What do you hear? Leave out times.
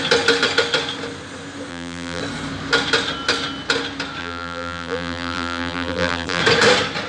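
An engine running steadily.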